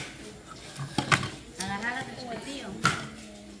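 Kitchen knife cutting carrots on a plastic cutting board: a few sharp knocks of the blade on the board, with voices in the background.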